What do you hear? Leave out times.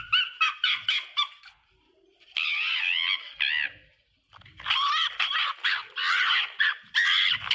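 Red fox calling.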